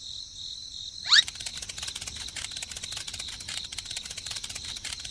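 Steady high chirring of insects. About one and a half seconds in, a quick rising whistle, followed by a fast, even ticking.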